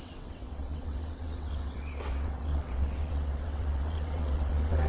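Crickets chirping steadily over a low, steady rumble.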